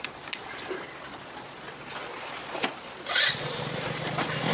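A few sharp clicks over a faint hiss. About three seconds in, a low steady engine hum sets in and grows louder.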